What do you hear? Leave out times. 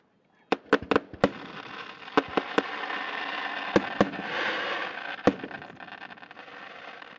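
Fireworks display: a fast string of sharp bangs from bursting shells over a crackling hiss.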